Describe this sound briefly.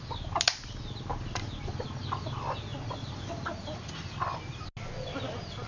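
Chickens clucking with scattered clicks and knocks of work at a clay charcoal stove.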